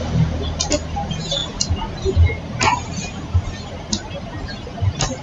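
Computer mouse clicking, a handful of faint, sharp clicks at irregular intervals while an image is dragged and resized on screen.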